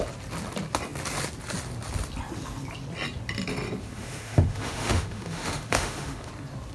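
Clear plastic bag crinkling and rustling as it is handled and pulled off a potted bundle of rose cuttings, with a run of sharp crackles and clicks, the loudest about four and a half seconds in.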